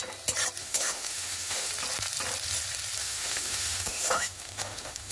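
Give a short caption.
Chopped onion, garlic, ginger and green chilli sizzling in hot mustard oil in an aluminium kadai, with a steady hiss throughout. A metal spatula stirs the mix, scraping and knocking against the pan at irregular moments.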